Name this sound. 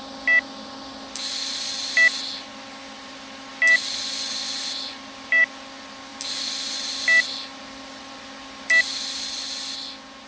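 heart monitor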